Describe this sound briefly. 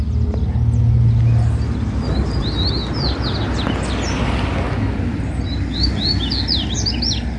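Wild papa-capim seedeater singing: short, quick twittering phrases repeated in four or five bouts.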